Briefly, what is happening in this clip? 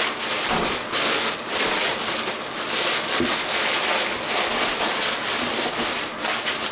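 Thin plastic bags crinkling and rustling as baked loaves are slid in and wrapped tight to squeeze out the air.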